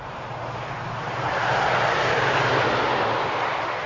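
Interstate highway traffic: a vehicle passing close by, its tyre and engine noise swelling to a peak about halfway through and then fading away.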